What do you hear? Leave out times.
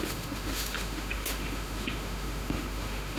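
Close-miked chewing and biting of French fries, with crunches and mouth clicks.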